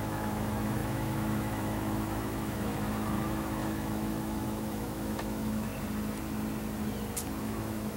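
Steady low mechanical hum of a running motor, with a couple of faint clicks in the second half.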